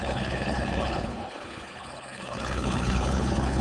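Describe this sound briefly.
Massey Ferguson 275 tractor's four-cylinder diesel engine running steadily while the tractor pulls a disc harrow through brush.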